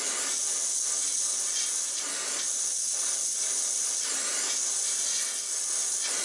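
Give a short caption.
Steady hiss of a Donmet 132A micro gas-welding torch flame, with occasional crackles as steel filler wire is melted into the puddle on a pipe.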